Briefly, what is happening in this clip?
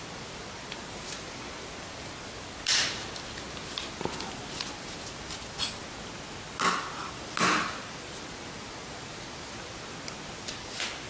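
Sharp clicks and knocks of the Extrema Ratio BD4 Lucky folding knife's metal parts and a small screwdriver being handled during disassembly.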